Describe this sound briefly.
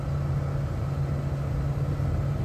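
Motorboat engine running steadily under way, a constant low drone heard from aboard.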